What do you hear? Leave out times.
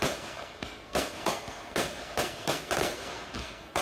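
Fireworks display.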